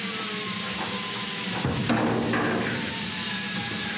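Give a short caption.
Welding arc crackling and hissing in long steady runs.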